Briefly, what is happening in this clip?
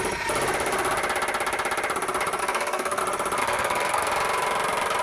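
Makita HM1203C electric demolition hammer running, loudly hammering its chisel down onto a board on a concrete floor.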